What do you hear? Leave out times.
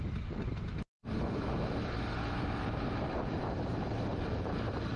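Bajaj Chetak scooter's engine running steadily while riding, mixed with wind noise on the microphone.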